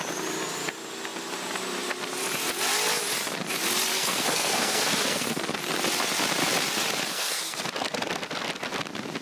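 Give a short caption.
Twin-turbo sand truck's engine running hard under load, its pitch wavering as the throttle comes on and off. The turbochargers' high whistle rises and falls several times over the engine and the rush of wind and tyres, heard from inside the cab.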